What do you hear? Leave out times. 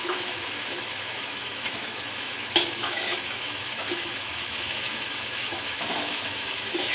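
Masala frying in oil in a kadai, sizzling steadily as boiled goat intestines with a little of their cooking water are spooned in. A few sharp clicks of a steel ladle against the pan.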